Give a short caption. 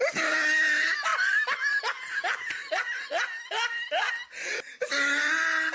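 People laughing loudly in quick repeated 'ha-ha' bursts, with giggles in between.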